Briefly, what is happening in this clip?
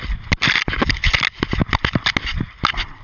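Dog-mounted camera bouncing as an American Staffordshire terrier runs over dry fallen leaves: dense rattling knocks and leaf rustling from its strides.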